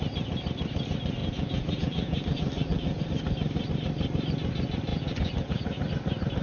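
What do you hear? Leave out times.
A small engine running steadily, an even fast chugging that holds the same rate and level throughout.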